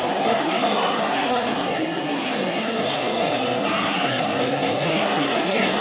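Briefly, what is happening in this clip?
A pack of dirt-track sportsman race cars racing around a dirt oval, several engines at full throttle together. The engine note drones steadily, its pitch shifting as the cars pass and lap.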